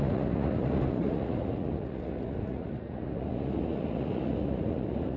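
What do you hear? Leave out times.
Wind from the paraglider's flight buffeting the pole-mounted action camera's microphone.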